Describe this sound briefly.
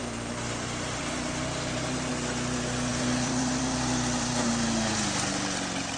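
Small petrol lawn-mower engine on a remote-controlled mower running steadily.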